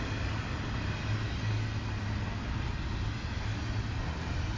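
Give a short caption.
Double-stack intermodal well cars of a freight train rolling past close by. The steel wheels on the rails make a steady rumble that holds at an even level.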